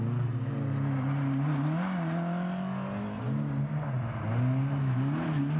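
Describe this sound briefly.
Rally cars driven hard through a snowy corner one after another, their engines repeatedly revving up and dropping as they accelerate and change gear.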